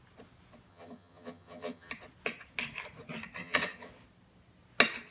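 A knife sawing down through a sticky-rice-stuffed roast chicken's crisp skin: a run of short rasping strokes, then two louder strokes a little after four and a half seconds in and near the end.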